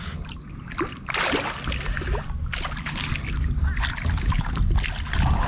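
A small hooked drum splashing and thrashing at the water's surface beside the boat as it is reeled in; irregular splashes start about half a second in and continue.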